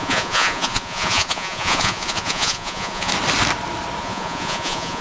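Hands handling plastic: a run of short crinkles, rustles and light scrapes starting just under half a second in and lasting about three seconds.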